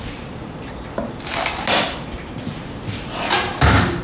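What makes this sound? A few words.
baking pan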